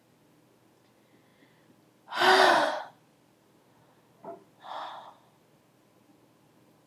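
A person's loud, voiced sigh about two seconds in, followed a couple of seconds later by two shorter breath sounds.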